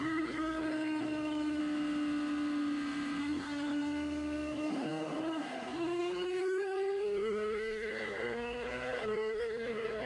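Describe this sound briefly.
2006 Yamaha R6's 600 cc inline-four running at high revs under steady throttle through a long stretch.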